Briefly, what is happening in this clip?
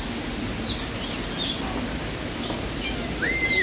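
Parrots calling: short whistles that rise and fall in pitch in quick pairs and triplets.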